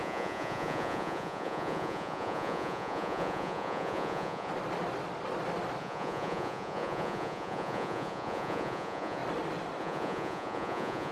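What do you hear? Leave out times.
Long container freight train hauled by a JR Freight EF210 electric locomotive crossing a steel girder railway bridge.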